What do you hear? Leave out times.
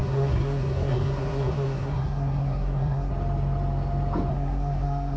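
Engine idling steadily.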